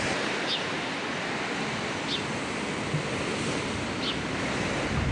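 Steady rushing of sea surf and wind on the microphone, with a few faint, brief high chirps.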